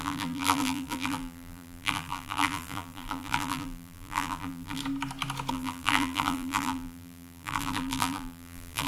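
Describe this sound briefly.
Typing on a computer keyboard in quick bursts of keystrokes with short pauses between them, entering numbers into a spreadsheet.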